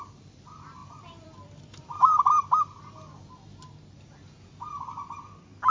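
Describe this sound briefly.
Zebra dove singing.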